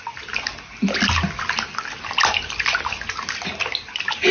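Shallow water sloshing and splashing in a basin as a cat lies in it and moves its paws and head, in small irregular splashes, with a louder burst near the end.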